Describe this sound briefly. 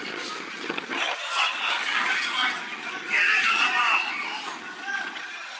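Distant shouts and calls from footballers on an open-air pitch over steady outdoor background noise.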